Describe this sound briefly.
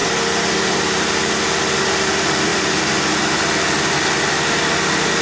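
Shop vacuum running at the cutter of a Tormach PCNC 1100 CNC mill as it machines a UHMW polyethylene pulley blank.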